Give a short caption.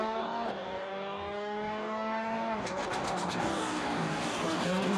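Rally cars, among them a Ford Fiesta and a Škoda Fabia, passing one after another, engines revving hard and dropping through gear changes. The sound jumps abruptly from one pass to the next several times.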